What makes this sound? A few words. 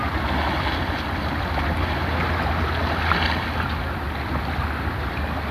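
sea waves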